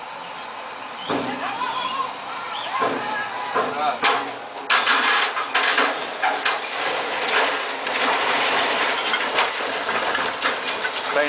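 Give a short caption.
Bystanders shouting and crying out as a truck-mounted crane tips backwards and drops the boat it is holding into the water.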